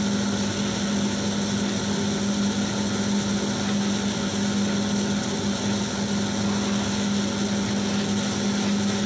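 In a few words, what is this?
electrical hum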